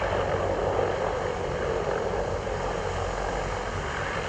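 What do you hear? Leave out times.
Mil Mi-26 heavy-lift helicopter running: a steady low rotor drone under a thin high turbine whine, swelling and easing a few times.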